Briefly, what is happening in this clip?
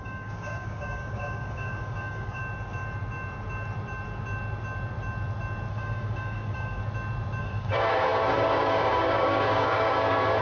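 Union Pacific SD70ACe diesel locomotive approaching with a steady engine rumble that grows louder as it nears. Its air horn sounds long, long, short, long, the standard signal for a grade crossing. The last blast comes as the locomotive passes close by.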